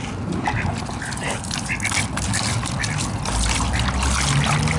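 Water from a garden hose pouring and splashing into a plastic tub, with ducks quacking now and then.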